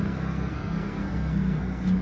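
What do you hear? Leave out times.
Steady low engine hum of a running motor vehicle, with a few faint clicks over it.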